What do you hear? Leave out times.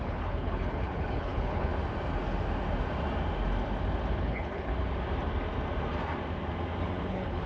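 Train passing close by: a loud, steady rumble of wheels rolling on rail.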